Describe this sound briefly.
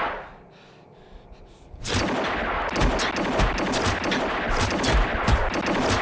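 A fistfight's blows landing.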